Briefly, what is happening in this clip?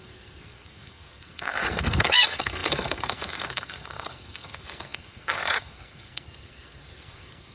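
Red-breasted parakeets in a bush.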